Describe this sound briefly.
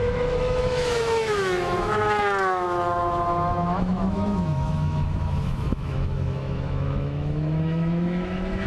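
Sport motorcycle engines at high revs passing at speed.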